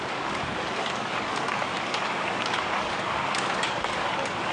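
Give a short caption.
A pack of mountain bikes rolling past close by: a steady rush of tyres on tarmac, with many scattered sharp clicks from the bikes' freewheels and drivetrains.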